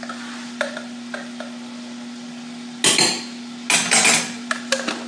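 A metal spoon scraping and clinking against a spice jar as spice is scooped out, with light taps at first and two louder clattering bursts about two and a half and three and a half seconds in.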